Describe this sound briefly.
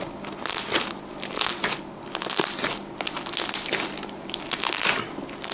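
A large batch of homemade slime, made with shaving foam, being stretched and squeezed by hand.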